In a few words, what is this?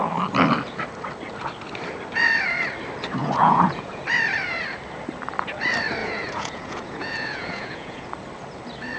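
animal call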